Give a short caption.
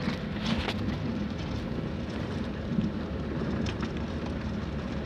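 A car driving on a narrow rough road, heard from inside the cabin: steady engine and tyre noise with scattered small clicks and rattles.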